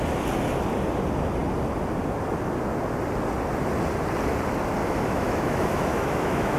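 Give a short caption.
Ocean surf on a sandy beach: a continuous wash of rolling waves, swelling as a few waves break.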